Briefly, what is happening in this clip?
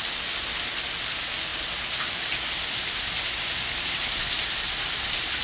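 Heavy rain mixed with hail pouring onto paving stones: a dense, steady hiss with a few sharper ticks, starting abruptly a moment in.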